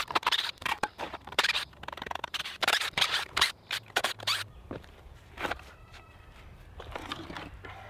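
Cordless drill backing screws out of a wooden concrete form in short runs, with rattling and scraping as the form boards come loose from the cast concrete lid. A short squeak about five and a half seconds in.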